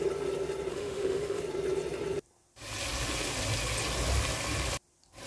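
Mutton simmering in its own released water in a clay pot, a steady watery hiss. It cuts off abruptly to silence twice.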